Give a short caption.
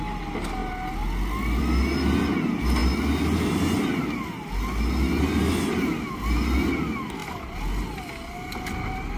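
Volvo garbage truck with a Rapid Rail side-loader body running, with a steady high whine.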